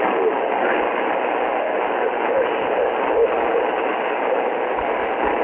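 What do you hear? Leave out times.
Weak shortwave signal in upper sideband through an Icom IC-R30 receiver: steady static hiss, with a faint voice wavering underneath.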